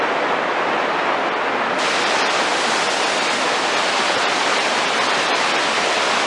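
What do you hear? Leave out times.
Big whitewater river rapids rushing, a loud, steady wash of water.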